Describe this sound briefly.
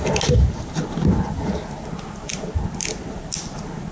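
Handling noise of small plastic and metal parts: scattered clicks, taps and scrapes as an 18650 lithium-ion cell is pressed into a portable charger's plastic cell holder and slid into its aluminium tube.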